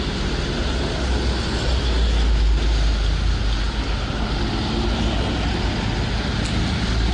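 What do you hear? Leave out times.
Street traffic: cars and vans passing on a wet road.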